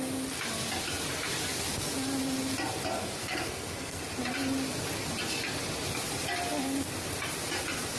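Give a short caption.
Diced carrots, potatoes and onions sizzling as they sauté in a stainless steel pot, stirred with a spoon that clicks and scrapes against the pot's sides and bottom many times.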